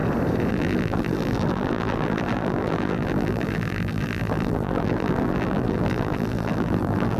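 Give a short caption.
Steady wind noise from air rushing over a camera on the nose of an Alula Evo, an unpowered discus-launch glider, in flight.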